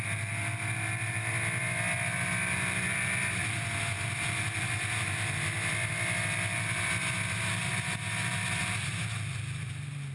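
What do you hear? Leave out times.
Car engine running hard at track speed under steady load, mixed with road and wind noise.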